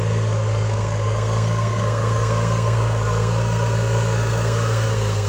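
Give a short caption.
JCB 3DX backhoe loader's diesel engine running steadily while its front loader bucket pushes and spreads soil.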